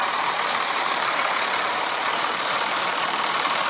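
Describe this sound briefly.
Diesel engines of a line of farm tractors, modern John Deeres and older models, driving slowly past one after another; a steady, continuous engine sound with no clear gaps between machines.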